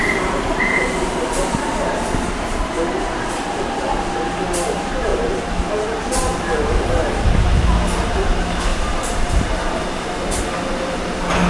MRT GuanDu Station (Tamsui Line) - MRT Tamsui Line (From ChungYi Station to GuanDu Station)